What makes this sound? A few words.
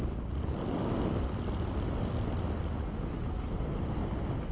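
wind noise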